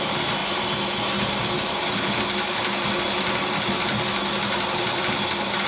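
Electric drum drain-cleaning machine running with a steady motor hum as its rotating spiral cable is fed into a clogged drain pipe.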